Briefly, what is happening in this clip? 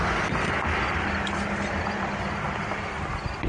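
Glass and plastic knocking on a glass-topped table as a Pyrex glass bowl and a plastic pumpkin scoop are set down and handled.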